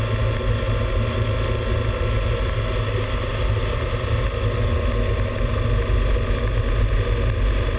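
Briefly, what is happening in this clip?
Motorcycle riding at road speed, heard from a low front mount: heavy wind rumble on the microphone and road noise over the running engine.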